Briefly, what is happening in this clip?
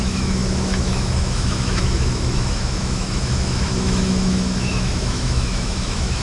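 Honeybees buzzing in a steady hum around an opened hive as its frames are moved, with a few light knocks of the wooden frames being handled.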